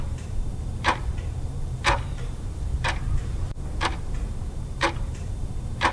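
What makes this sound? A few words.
clock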